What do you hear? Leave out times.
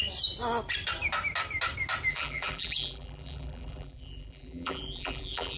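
Javan myna singing.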